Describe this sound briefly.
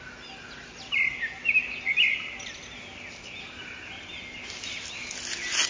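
Birds chirping in three short bouts of quick rising and falling calls over a steady faint outdoor background.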